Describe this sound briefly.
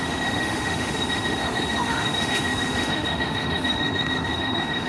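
Westbahn Stadler KISS double-deck electric train standing at the platform, its equipment giving a steady hum.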